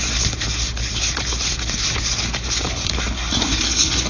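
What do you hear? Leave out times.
Stack of Topps Heritage baseball cards being flipped through by hand, card stock sliding and flicking against card stock in a run of small papery clicks.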